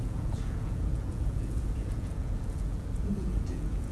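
Steady low rumble of basketball game ambience in a school gym, with a few faint knocks.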